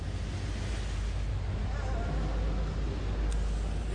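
Motorboat underway: wind buffeting the microphone over a steady low rumble of engine and water along the hull, with a single sharp click about three and a half seconds in.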